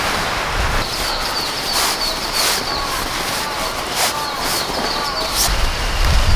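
Wild birds singing in the woods: repeated short high chirps, with a run of lower falling whistled notes in the middle. A few soft clicks, and a low rumble builds near the end.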